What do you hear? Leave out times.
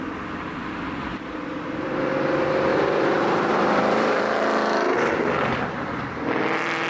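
2012 Ford Mustang GT's 5.0 Coyote V8, loud and catless through Borla XR-1 long-tube headers, an off-road X-pipe and ATAK axle-back with the resonator deleted, accelerating hard past and revving, its pitch rising through the gears and dropping away. Several pass-bys are spliced together.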